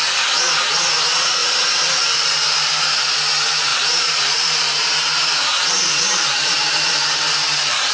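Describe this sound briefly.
Small quadcopter drone hovering, its motors and propellers buzzing steadily with brief rises and dips in pitch as it is steered.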